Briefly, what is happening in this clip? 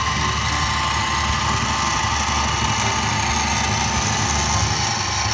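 Harbor Freight 44991 mini mill's spindle motor running steadily while a 1/4-inch carbide end mill makes a hand-fed conventional cut, about 1/16 inch deep, through aluminium.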